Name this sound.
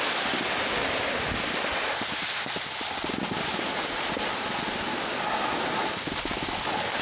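snowboard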